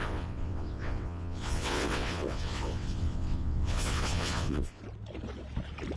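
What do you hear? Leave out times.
Water splashing in two bursts as a hooked smallmouth bass thrashes at the surface, over a low rumble of handling noise on the phone's microphone.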